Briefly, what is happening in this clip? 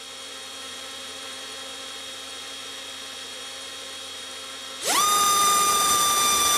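BrotherHobby R4 2206 2300kv brushless motor spinning a Racekraft 5051 propeller on a thrust test stand. It runs with a steady whine at low throttle.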